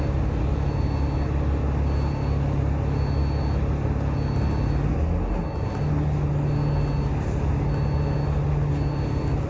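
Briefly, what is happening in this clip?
Alexander Dennis Enviro500 MMC double-decker bus's diesel engine heard from inside the bus while under way.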